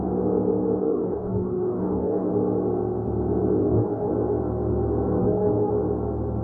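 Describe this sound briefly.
Large hammered gong played continuously with padded mallets.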